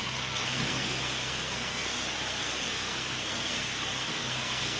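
Steady hiss of a dosa cooking on a hot tawa on the stove, with a steady low hum underneath.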